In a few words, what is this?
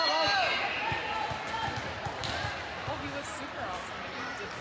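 volleyball game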